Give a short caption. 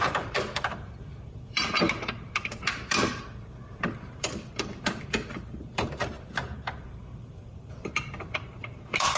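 Hand ratchet clicking in short, irregular bursts as it drives screws into a metal hatch-support bracket, with a few sharper clicks and clinks.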